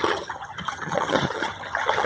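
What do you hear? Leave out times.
Water splashing and churning as a child swims and kicks in a small above-ground frame pool. The splashes are irregular.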